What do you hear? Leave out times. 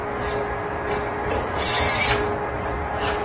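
Axial SCX24 micro crawler's electric motor whirring faintly in short bursts of throttle as it crawls over a fleece blanket, over a steady low hum.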